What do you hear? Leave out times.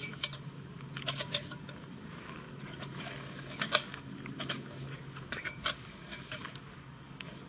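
Metal camp cups and utensils clinking and knocking, in short sharp clinks scattered throughout.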